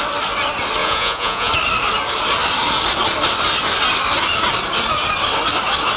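A large flock of chickens calling and squawking all at once, a dense, steady din with no pauses.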